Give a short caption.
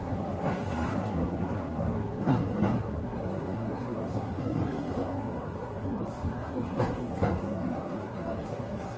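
A 209 series electric train braking into a station and drawing to a stop. The wheels click over rail joints and points, the clicks spacing out, while the running noise fades steadily.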